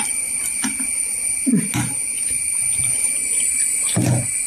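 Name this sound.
room tone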